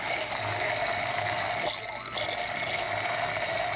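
Immersion blender running in a tall plastic beaker, pureeing pears, vinegar and oil into a liquid dressing: a steady motor whine with the blade churning liquid, dipping briefly about two seconds in.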